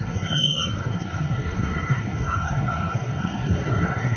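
Motorbike engines idling together while stopped in traffic, a steady low rumble. A few short high chirps sound in the first second.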